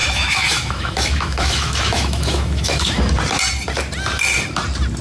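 Spoons scraping and clinking in plastic bowls as people eat: a run of irregular short clicks and scrapes.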